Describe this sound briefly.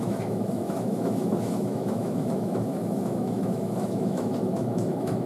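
A steady low rumbling noise in a small tiled room, with faint scattered wet squishes from hands working conditioner through a Shih Tzu's soaked coat.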